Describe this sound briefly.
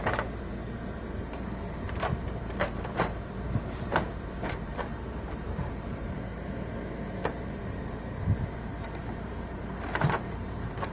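Scattered clicks and short bursts of clatter from an HP Officejet 7612 printer's parts and screws being handled while it is taken apart, over a steady background hum.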